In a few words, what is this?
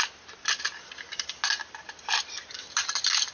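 plastic toy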